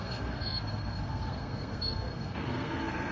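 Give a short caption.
City street ambience.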